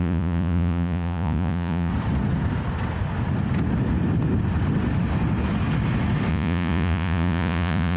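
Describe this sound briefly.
Steady rumble of wind on the microphone mixed with the running of cars and a Volkswagen minibus driving along a potholed road.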